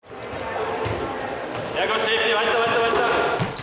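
Sports hall sound of a children's indoor football game: the ball knocking on the wooden floor, with children's voices calling out from about two seconds in, echoing in the large hall.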